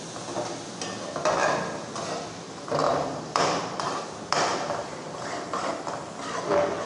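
A metal slotted spoon stirring and scraping around an aluminium pot in irregular strokes, over the sizzle of an onion and spice masala cooking in oil.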